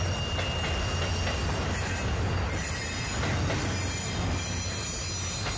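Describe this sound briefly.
Double-stack container freight cars rolling across a steel girder bridge: a steady, loud rumble of wheels on rail.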